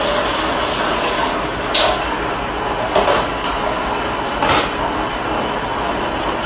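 Kitchen handling noises: several short, sharp knocks and clatters, the loudest between about one and a half and four and a half seconds in, over a steady hiss of room noise.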